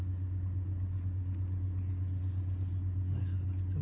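A steady low hum that holds unchanged throughout, with a few faint light ticks in the middle.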